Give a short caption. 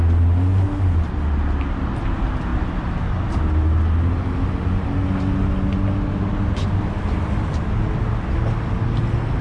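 Urban road traffic passing close by.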